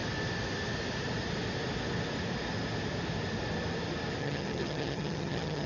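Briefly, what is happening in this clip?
F-35 Lightning II fighter jet engine running: a steady rush with high whining tones.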